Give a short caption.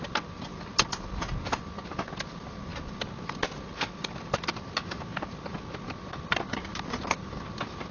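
Irregular plastic clicks and knocks of pliers working the stiff retaining clips of a 2012 Chevy Silverado 2500's plastic grille until it comes free. A steady shop hum runs underneath.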